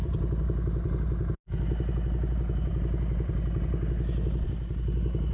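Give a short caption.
Ducati Scrambler Desert Sled's air-cooled L-twin engine running steadily under way.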